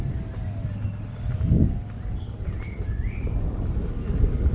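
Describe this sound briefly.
Steady low rumble of an electric unicycle ridden along a dirt forest trail.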